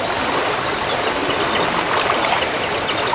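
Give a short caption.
Shallow river water flowing steadily over a pebble bed, an even rush of running water, with faint high chirps now and then.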